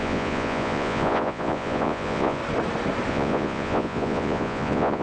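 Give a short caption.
BMW M3 at speed on a racetrack, heard from inside the cabin: the engine running hard under dense wind and tyre noise.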